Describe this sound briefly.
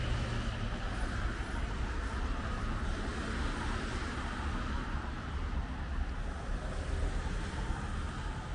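Highway traffic passing steadily, a constant rush of tyres and engines.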